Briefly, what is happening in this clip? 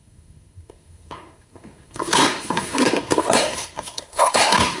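Hard plastic makeup case handled and opened.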